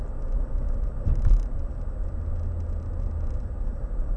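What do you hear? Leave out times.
Car driving, heard from inside the cabin: a steady low road-and-engine rumble.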